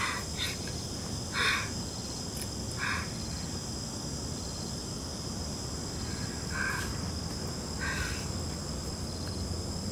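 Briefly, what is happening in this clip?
Crickets and other night insects chirring steadily.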